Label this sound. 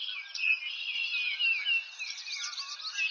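birds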